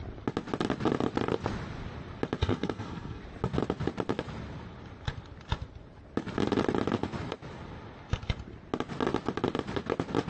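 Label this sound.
fireworks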